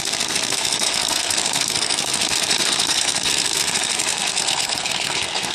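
M94 hit-and-miss model engine running: a rapid mechanical clatter with louder firing beats at uneven intervals. It grows a little quieter near the end.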